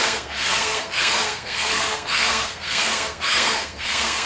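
Stansport double-action hand pump inflating a float tube: a rushing hiss of air on every up and down stroke, about two strokes a second, steady and even.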